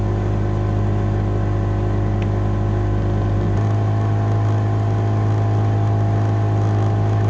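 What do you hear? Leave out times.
Yamaha 40 hp outboard motor running steadily under way, a constant engine drone.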